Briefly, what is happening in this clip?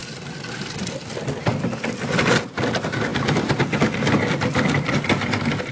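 HPI Crawler King RC crawler's 35-turn brushed electric motor and gears whining as it drives, towing a small cart, over dense crunching of gravel.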